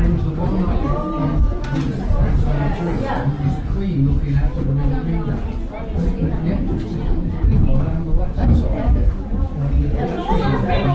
Post Office, Weaverthorpe, Malton, UK - platinum jubilee celebrations in a village hall ...
platinum jubilee celebrations in a village hall ... weaverthorpe ... binaural dummy head with luhd in ear mics to zoom h5 ... displays refreshments ... a ukulele band ...